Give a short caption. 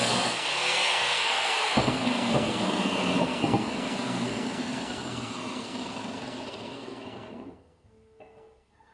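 A few sharp metal clacks.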